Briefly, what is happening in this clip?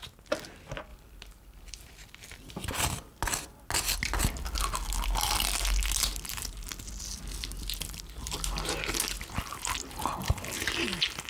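Close-miked ASMR eating sounds of roast pork: the crispy skin of a Schweinshaxe pork knuckle and BBQ pork ribs being torn, bitten and chewed, in a run of crunches and crackles with louder spells of crunching.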